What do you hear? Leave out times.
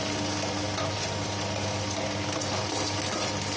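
Vertical slow juicer running with a steady low motor hum while its auger crushes carrots and celery fed into the hopper, giving irregular crunching and crackling with sharp cracks scattered through.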